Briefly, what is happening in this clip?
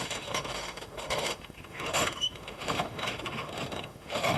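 Mechanical-resistance pedal exerciser being pedalled, its mechanism rattling, clinking and clunking in repeated bursts: the noisy kind, not a whisper-quiet magnetic one.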